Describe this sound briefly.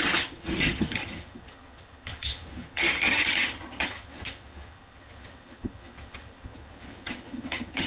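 Small plastic Lego pieces clicking and rustling as they are handled and pressed onto a model.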